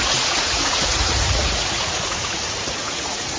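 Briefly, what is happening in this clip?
A forest stream running over rocks: a steady rush of flowing water.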